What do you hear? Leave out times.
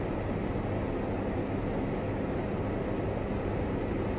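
Electric fan heater blowing hot air: a steady rush of air.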